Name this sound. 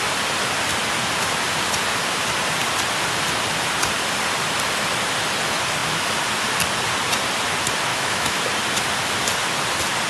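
ambient noise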